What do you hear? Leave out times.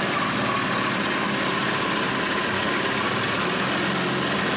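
Three-bank, 12-rotor, naturally aspirated R12 rotary engine running on an engine stand.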